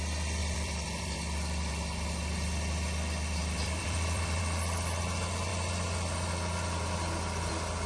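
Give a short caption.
Heavy diesel engine of earthmoving machinery running loudly. Its pitch dips and recovers several times.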